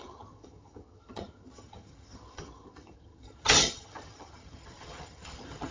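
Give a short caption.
Irregular sharp metallic clicks and knocks of tools and parts being handled inside an open boiler.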